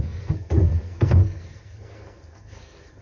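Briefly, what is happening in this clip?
A few dull knocks and bumps from a plastic gas can being handled.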